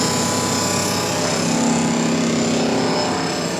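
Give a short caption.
Shell mill on a Haas TM1 vertical mill spinning at about 2000 RPM and taking a light face-milling pass across an aluminium part: a steady whirr of the spindle with a high hiss from the cut.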